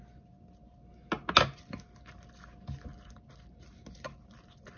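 A fork and a silicone spatula stirring a wet egg mixture in a glass bowl, with the utensils clinking and scraping against the glass. The loudest clinks come about one and a half seconds in, followed by lighter ticks.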